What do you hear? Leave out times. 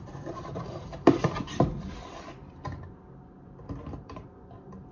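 Handling sounds of flour being measured: a plastic measuring cup scraping and tapping in a plastic tub of flour.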